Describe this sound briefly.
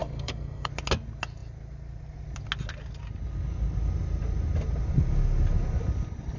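Car tyre rolling over hard plastic toys, the plastic cracking and crunching in several short sharp bursts over the low sound of the slowly moving car.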